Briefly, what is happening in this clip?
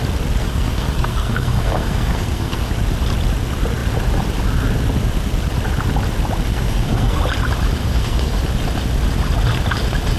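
Kayak paddling: water dripping and splashing off the paddle blades in short, irregular splashes over a steady low rumble.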